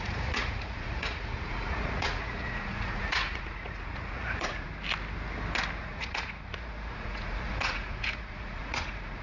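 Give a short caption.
Machete blade chopping into a young coconut's fibrous husk held in the hand.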